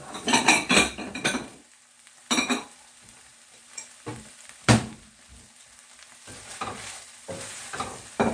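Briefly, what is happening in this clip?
Dishes and utensils clattering.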